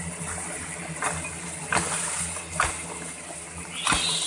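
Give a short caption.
A hoe chopping into soil and leaf litter: repeated sharp strikes with scraping and crumbling earth between them.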